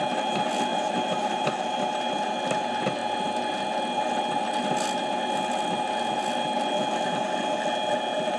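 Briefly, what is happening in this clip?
Harbor Freight mini lathe running steadily with a steady whine from its motor and gear train, turning a camshaft between centres. A few faint clicks sound here and there over it.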